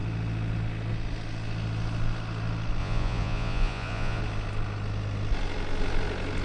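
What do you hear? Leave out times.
Farm tractor's diesel engine running at a steady speed.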